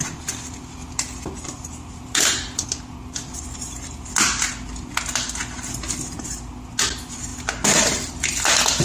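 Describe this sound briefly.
Fresh plain powder blocks being crushed by hand.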